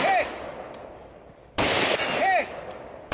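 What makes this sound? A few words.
rifle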